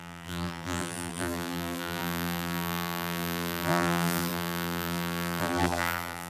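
Isuzu pickup's diesel engine revved up at the drag strip start line and held at high revs with a high whistle rising alongside, then a loud burst as it launches. After that the engine sound drops away and the whistle falls slowly in pitch.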